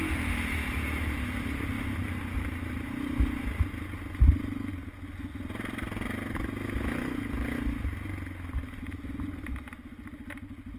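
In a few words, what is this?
ATV engine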